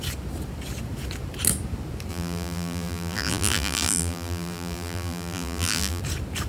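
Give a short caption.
Glossy slime being pressed and stretched by hand, giving scattered clusters of short, sharp clicks and pops.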